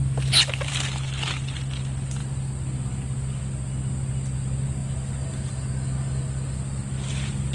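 Wire-mesh cage rat trap with a caught rat giving one sharp knock and rattle about half a second in as it is picked up, over a steady low hum.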